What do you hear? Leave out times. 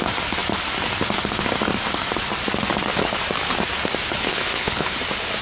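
Heavy rain falling steadily on stone and foliage, with many sharp single drops striking close by.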